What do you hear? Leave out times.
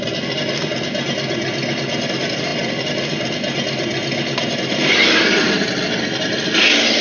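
An engine idling steadily.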